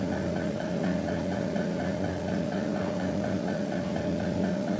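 Steady low electrical hum with a faint, fast, regular pulsing, about seven a second.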